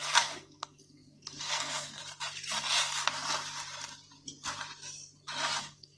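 Crushed corn-snack crumbs crunching and rustling as a batter-coated sausage on a skewer is rolled and pressed into them by hand in a plastic bowl. The sound comes in bursts, with the longest stretch from about a second and a half to four seconds in, then two short bursts near the end.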